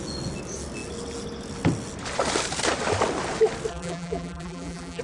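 A hooked bass splashing and thrashing at the water's surface for about a second, with a sharp click just before it and a short knock just after.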